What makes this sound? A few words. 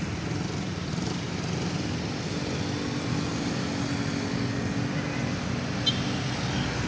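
vehicle engine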